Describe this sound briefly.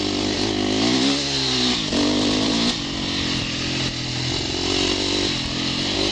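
2011 KTM 450SX single-cylinder four-stroke motocross engine being ridden hard over a dirt track. It revs up and drops back again and again, heard close from a camera mounted on board.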